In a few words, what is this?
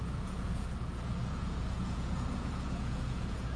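traffic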